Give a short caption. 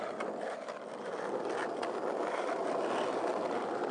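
Skateboard wheels rolling on pavement.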